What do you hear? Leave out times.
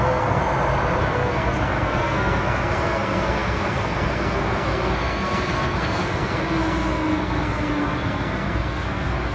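Interior running noise of an MTR M-Train electric metro car in a tunnel: a steady rumble of wheels on rail. A faint motor whine over it slowly dips in pitch and rises again.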